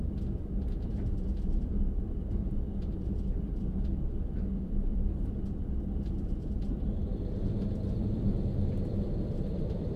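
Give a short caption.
Interior sound of a KiHa 182-500 diesel railcar, its DML30HSJ direct-injection 12-cylinder diesel under the floor, over steady rail running noise.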